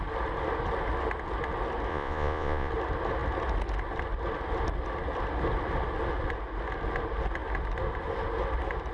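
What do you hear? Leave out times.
Steady wind rush over a bike-mounted action camera's microphone, mixed with the hum of road-bike tyres on asphalt, riding at about 47 km/h.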